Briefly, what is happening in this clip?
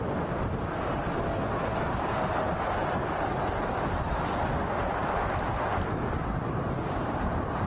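Steady motorway traffic: heavy lorries and cars passing at speed, a continuous rush of tyre and engine noise that stays at an even level.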